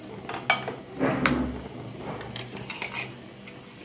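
A few light clinks and knocks of kitchen utensils as a nonstick pan is handled on the gas stove and a steel plate is brought over, with the loudest knock about one and a half seconds in.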